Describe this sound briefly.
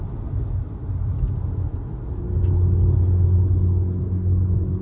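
Engine and road noise inside a Volkswagen GTI's cabin at highway speed.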